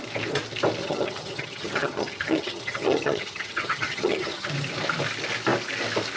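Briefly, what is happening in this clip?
Whole tilapia frying in hot oil in a wok: a steady sizzle with crackling spatter and occasional clicks and scrapes of a metal spatula against the pan.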